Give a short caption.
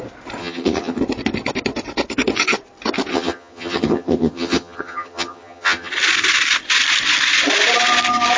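Gritty rubbing and scraping of crushed slate-pencil pieces being ground by hand against a concrete floor, in several bouts with short pauses.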